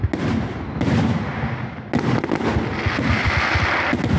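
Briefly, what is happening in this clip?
Aerial fireworks shells bursting in rapid, dense succession, with repeated bouts of crackling.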